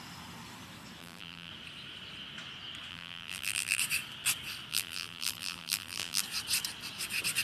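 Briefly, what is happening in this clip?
A cicada calling in two long runs of rapid pulses.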